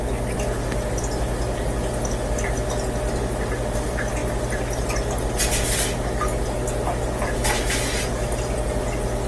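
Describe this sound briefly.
Small saltwater aquarium running: a steady low equipment hum with faint water dripping and trickling.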